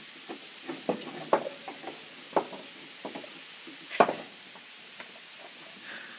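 A dog chewing and gnawing on a bone, with irregular clicks and knocks of teeth and bone, the sharpest about four seconds in.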